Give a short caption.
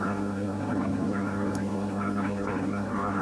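Steady electrical hum of aquarium equipment, made of several fixed low tones, with a faint uneven hiss above it.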